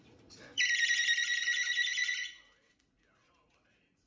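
Moluccan cockatoo giving one loud, long, high-pitched call that starts about a second in and holds steady for nearly two seconds before dying away.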